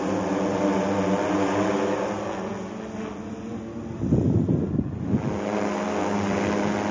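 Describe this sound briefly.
DJI Matrice 600 Pro hexacopter's six electric rotors giving a steady multi-toned propeller hum as it hovers and passes low overhead.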